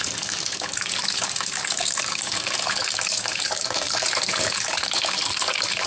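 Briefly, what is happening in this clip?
Kitchen tap running steadily into a plastic basin of water in a stainless-steel sink, with irregular small splashes.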